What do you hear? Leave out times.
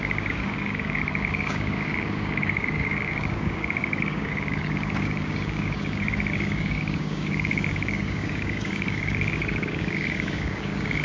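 A chorus of frogs calling from flooded rice paddies.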